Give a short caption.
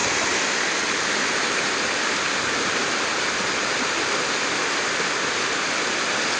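Shallow rocky river rushing steadily over boulders in small white-water rapids.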